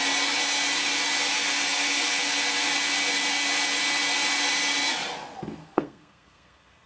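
Handheld hair dryer switched on, heating a metal eyelash curler. It spins up with a brief rise in pitch, runs steadily for about five seconds, then is switched off and winds down. A single sharp click follows shortly after.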